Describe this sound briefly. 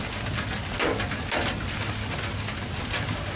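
Brush pile fire crackling, with scattered sharp pops, over a steady hiss of falling rain.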